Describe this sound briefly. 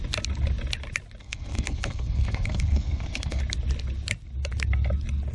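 Rain hitting the window the storm is filmed through: many irregular sharp taps of drops against the glass, over a steady low rumble of wind buffeting.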